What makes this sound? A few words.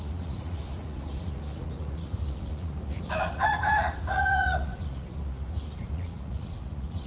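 rooster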